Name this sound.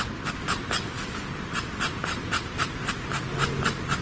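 pencil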